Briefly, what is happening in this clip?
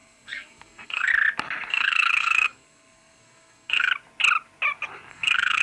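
Cockatiel imitating a ringing telephone: a series of short, loud trilling bursts with quiet gaps between them, about eight in all.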